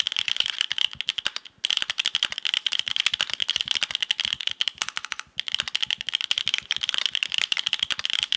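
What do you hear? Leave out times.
Fast, continuous typing on a Keychron Q2 aluminium mechanical keyboard with a polycarbonate plate, 43 Studio OP Black linear switches and GMK Modern Dolch2 keycaps. The keystrokes come as a dense stream, broken by a few brief pauses.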